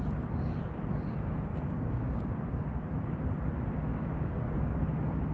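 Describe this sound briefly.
Bass boat's electric trolling motor running steadily: a constant low hum over an even rushing noise.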